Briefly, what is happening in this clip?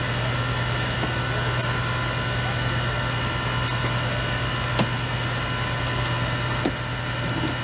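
Hydraulic rescue-tool power unit running steadily with a constant engine drone while the spreaders and cutters work on a crashed minivan's door, with a few sharp cracks of metal and glass giving way.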